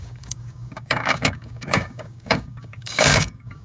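Metal clicks and knocks of a socket on a cordless impact driver being fitted onto the clutch master cylinder's firewall nut, with a brief louder rattle about two and a half seconds in.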